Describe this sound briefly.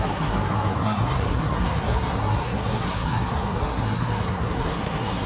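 Steady low outdoor rumble with no distinct source, and a few faint high chirps.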